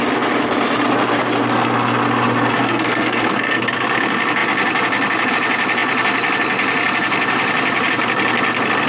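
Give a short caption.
Benchtop drill press running, its twist bit cutting a hole through lawnmower-blade steel lubricated with cutting oil: a steady motor hum under the grinding of the bit.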